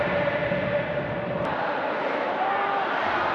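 Steady crowd noise from football supporters in a stadium, with faint chanting carried in it. A short click about halfway through.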